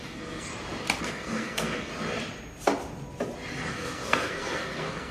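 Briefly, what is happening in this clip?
Handling noise as an electric chopper scooter's handlebar is raised and set into place: about six scattered sharp knocks and clicks.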